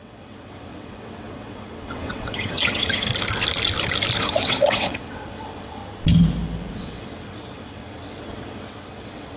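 Red wine poured from a bottle into a stemmed wine glass for about two and a half seconds, followed a second later by a single sharp knock, the loudest sound here.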